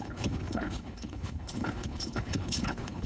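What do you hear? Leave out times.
Clutch pedal of a 1994 BMW 525i being pumped by foot while the clutch hydraulics are bled, with irregular clicks and knocks from the pedal and footwell and a few short squeaks.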